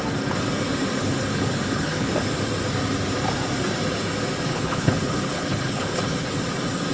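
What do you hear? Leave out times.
Stir-frying in a steel wok over a gas burner: a steady burner roar and sizzle, with a metal wok ladle now and then knocking and scraping against the wok.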